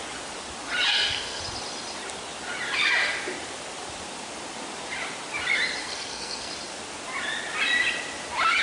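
Nanday parakeets calling: a series of short, harsh calls every second or two, coming faster and overlapping near the end.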